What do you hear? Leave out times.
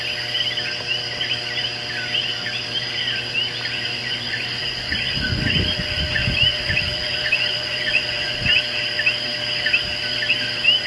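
Dense night chorus of coquí frogs, many short two-note "co-QUI" calls rising in pitch and overlapping without a break, over a steady high-pitched tone.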